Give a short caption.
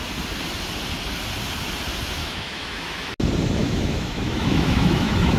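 Sea surf washing onto the shore with wind buffeting the microphone: a steady rushing noise with heavy low rumble.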